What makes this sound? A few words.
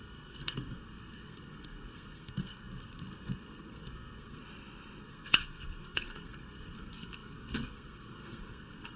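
mortar and pestle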